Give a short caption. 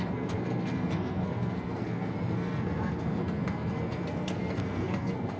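Miniature ride-on train running along its track, heard from aboard: a steady rumble of wheels on rail with scattered short clicks.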